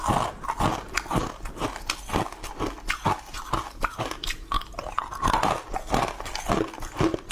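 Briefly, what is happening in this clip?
Frozen sweet-ice cubes being bitten and crunched.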